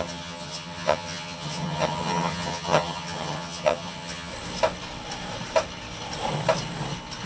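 Electromechanical clock movement ticking steadily, about one sharp tick a second. Soft handling noise comes twice as hands turn the movement over.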